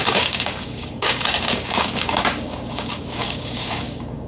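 A tablespoon scooping granulated sugar: a gritty, crunching rustle with many small clicks for about two and a half seconds, then dying away.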